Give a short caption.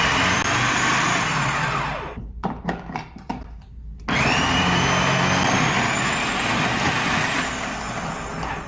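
Food processor motor running with its shredder disc, grating potato and onion pushed down the feed tube.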